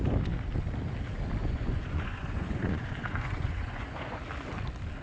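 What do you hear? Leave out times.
Wind buffeting the GoPro's microphone as a Focus Jam e-mountain bike rolls fast down a gravel singletrack, its tyres crunching and the bike rattling over the bumps.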